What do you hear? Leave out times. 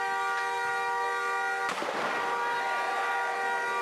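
A car horn stuck on, sounding one loud, unbroken multi-note tone, typical of a horn shorted out in a burning car.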